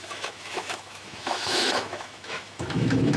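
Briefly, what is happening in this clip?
Metal lathe spindle and chuck coasting down after being switched off.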